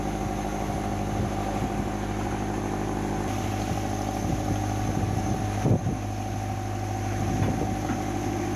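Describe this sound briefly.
A tuna longline fishing boat's engine running with a steady drone, with scattered knocks and clatters over it.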